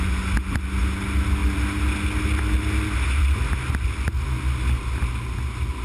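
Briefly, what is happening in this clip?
Honda Civic Type R (EK9) driving at speed, heard mostly as heavy wind buffeting and road rumble on an outside-mounted camera's microphone.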